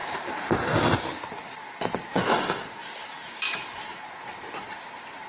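Embroidery thread being drawn through fabric stretched in a hoop: two short rasping pulls, about half a second in and about two seconds in, and a sharp click a little later.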